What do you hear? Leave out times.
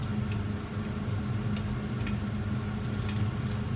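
Steady mechanical hum of a kitchen appliance motor, with a few light clicks and taps scattered through it.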